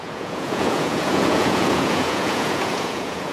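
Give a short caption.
Wind and breaking waves rushing past a sailing yacht under way in rough open sea, swelling and easing, with wind buffeting the microphone.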